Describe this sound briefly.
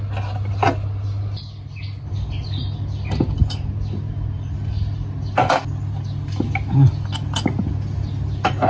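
Metal clinks and knocks as a car air-conditioning compressor and the tools around it are handled under the hood: scattered sharp taps, a few louder clanks, over a steady low hum.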